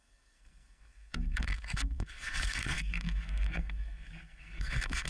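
Dirt bike engine firing up about a second in and then running loudly and unevenly close to a helmet-mounted camera, mixed with sharp knocks and handling noise.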